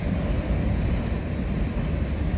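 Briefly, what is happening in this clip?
CN freight train of covered hopper cars rolling past: a steady low rumble of wheels on rails, with no break.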